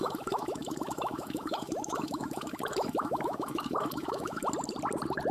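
Air bubbles in water: a dense, steady stream of quick bubbling blips, each rising in pitch.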